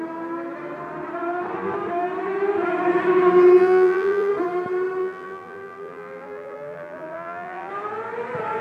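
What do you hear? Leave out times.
2.4-litre V8 engines of Formula One cars screaming at high revs, the pitch climbing as they accelerate and dropping sharply at each upshift.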